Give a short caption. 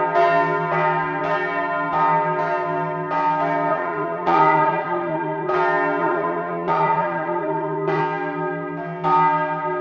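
Several swinging bronze church bells ringing together in a peal, their strikes overlapping over a steady low hum.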